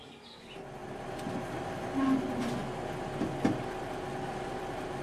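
Convenience-store room tone: a steady machine hum with a low, even tone, fading in about half a second in, with a few light knocks.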